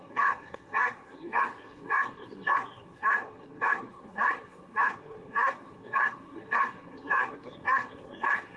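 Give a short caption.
Belgian Malinois barking steadily at the helper hidden in the blind, in the hold-and-bark of IPO protection work.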